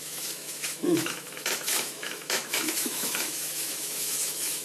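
Plastic wrap crinkling and crackling in a quick run of small crackles as it is rolled and twisted around a soft log of ice cream.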